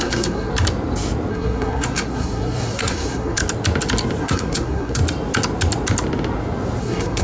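Typing on a computer keyboard: irregularly spaced key clicks, some in quick runs and some with short pauses between them.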